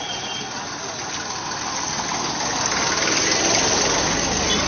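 A motor vehicle's engine running close by over street noise, growing louder from about two seconds in.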